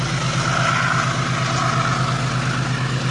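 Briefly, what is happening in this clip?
Diesel locomotive engine running steadily at low revs, a deep even hum that swells and eases slightly.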